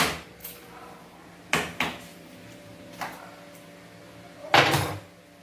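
A metal scraper scraping and knocking against a kitchen wall in a few separate short strokes, the loudest near the end. A faint steady hum runs underneath.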